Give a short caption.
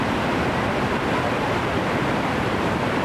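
The cascades of Iguazu Falls pouring into the gorge: a loud, steady rush of falling water.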